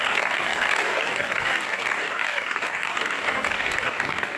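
Audience applauding, many hands clapping, the applause slowly thinning out.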